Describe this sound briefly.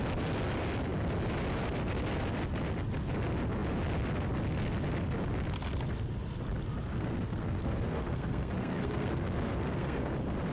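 Wind buffeting the microphone of a moving motorbike, a loud, steady rush with the ride's road noise underneath.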